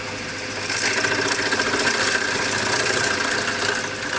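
A twist drill in a machine spindle cutting through a metal rail clamped in a vise, the spindle motor running steadily underneath. The cutting noise grows louder about a second in and drops back near the end.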